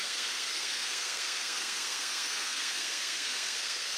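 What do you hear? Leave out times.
Mountain torrent rushing over rocks, a steady, dense roar of water.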